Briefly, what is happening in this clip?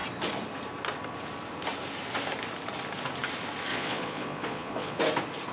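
Pastel sticks being handled and sorted while colors are picked out: irregular light clicks and clinks of small hard sticks against each other and their box, a few sharper ones now and then, over a low steady room background.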